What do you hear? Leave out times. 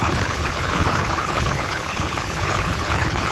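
Steady rushing noise of riding in a moving vehicle: a low rumble with road and wind hiss.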